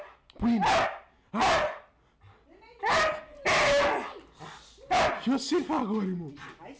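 Husky-type dog barking loudly, about six short barks spaced roughly a second apart, with the barking stopping about five seconds in.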